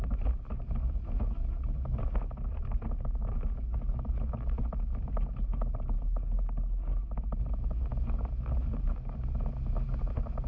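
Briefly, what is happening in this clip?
Arctic Cat Wildcat Sport 700 side-by-side's single-cylinder engine running steadily as it drives through a shallow rocky creek, heard from a camera mounted on the vehicle with wind buffeting the microphone.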